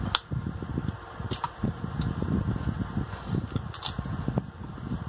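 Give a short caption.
Close-miked eating of crab meat: wet chewing and lip-smacking, with many short, sharp clicks and smacks scattered through it over a constant low rumble.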